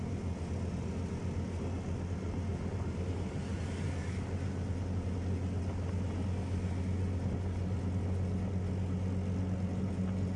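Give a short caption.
A vehicle engine runs steadily on the move, with road and wind noise.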